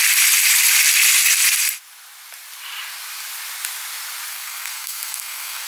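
Sausages and egg sizzling hard in a pan over a wood fire, a loud steady hiss that cuts off suddenly about one and a half seconds in. After it, a much fainter hiss with a few small clicks.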